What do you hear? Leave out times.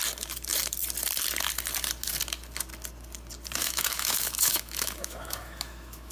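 Foil wrapper of a Pokémon trading card booster pack being torn open and crinkled in the hands.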